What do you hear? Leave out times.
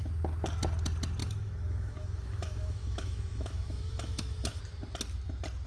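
Paintball markers firing, sharp pops coming in quick clusters, with faint distant shouts.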